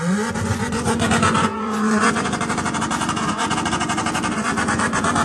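Straight-piped Toyota Corolla Grande engine revved up and held at high revs. The note climbs over the first half-second, then holds steady under a rapid, continuous crackle from the open exhaust.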